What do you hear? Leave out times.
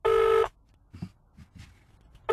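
British telephone ringback tone, heard down the line while a call rings out.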